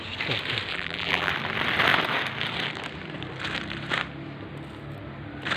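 Plastic bag rustling and crinkling while dry cat food is shaken out onto concrete, in two spells: a long one from about half a second in and a short one near the end.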